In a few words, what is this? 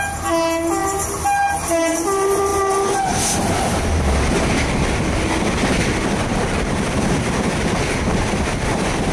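passing train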